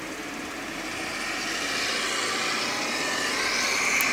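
Steady vehicle noise heard from inside a car cabin, a rushing hum that grows gradually louder.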